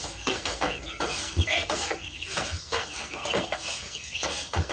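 Two-day-old broiler chicks peeping: many short, high chirps, with a few soft knocks and rustles among them.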